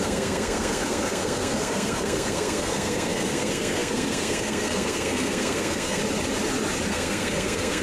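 Shallow stream water running steadily over a rocky bed, a continuous even rushing.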